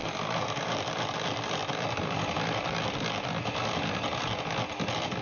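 Electric hand mixer running steadily, its beaters churning flour into cake batter in a plastic mixing bowl.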